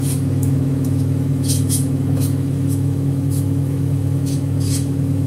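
A series of faint, short scrapes from a knife wiping chocolate pudding off a silicone spatula, over a steady low hum.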